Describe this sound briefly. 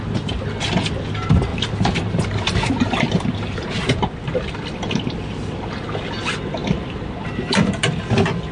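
Water lapping and splashing against the hull of a small fishing boat, with scattered sharp clicks and knocks.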